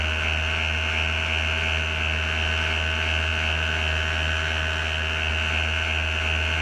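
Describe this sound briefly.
Paramotor engine running steadily in flight, with a constant hiss of air.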